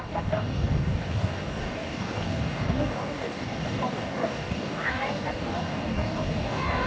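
Steady rushing of a waterfall pouring into a rock pool.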